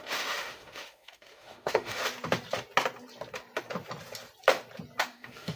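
Clear plastic parts organizer box being handled and opened: a rustle, then a run of sharp clicks and knocks as the plastic lid and small metal parts inside knock about.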